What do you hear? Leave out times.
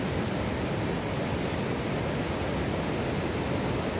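White-water river rapids rushing over boulders below a dam's spillway, a steady, even rush of water.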